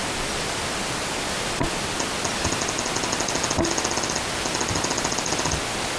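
Paintball markers firing: two sharp, loud pops about two seconds apart, with a rapid string of lighter ticks, several a second, running around and after them for about three and a half seconds.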